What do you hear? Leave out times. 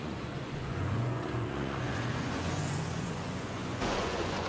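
Car engine running as the car pulls in to the kerb.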